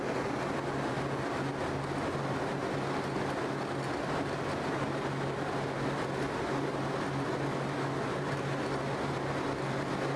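Speedo Ultima SP 81 air cooler's fan running: a steady whoosh of moving air over a low, even motor hum.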